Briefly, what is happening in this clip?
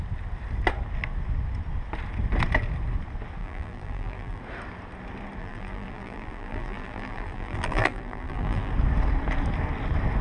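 Riding a bicycle on pavement, heard from a chest-mounted GoPro: wind buffeting the microphone over a low tyre rumble, with a few sharp clicks and rattles from the bike.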